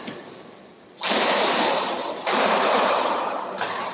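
Badminton rackets striking the shuttlecock during a doubles rally, two loud hits about a second and a half apart with fainter ones before and after. Each hit rings on through the hall's echo.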